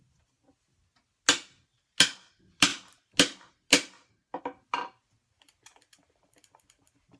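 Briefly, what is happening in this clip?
Mortise chisel struck by a steel-headed hammer, chopping into wood.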